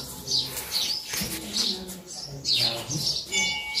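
Small birds chirping: short, high chirps repeating two or three times a second.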